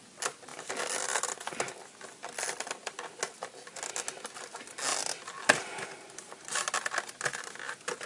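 Taped product packaging being worked open by hand: irregular clicks, crinkling and scraping as the tape and package are picked and pulled at.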